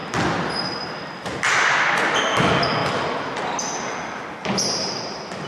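A basketball bouncing on a hardwood gym floor, each bounce echoing in the large hall, with short high sneaker squeaks in between and a louder burst of noise a little under one and a half seconds in.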